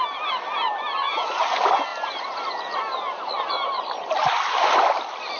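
A flock of birds calling over and over in many short rising and falling calls, with two louder rushes of noise, one about two seconds in and a longer one around four and a half to five seconds in.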